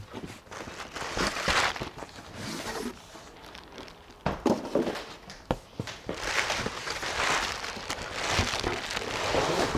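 Packing being pulled from a cardboard guitar shipping box: cardboard flaps and plastic bubble wrap rustling and crinkling in two long spells, with a few sharp knocks of handling in between.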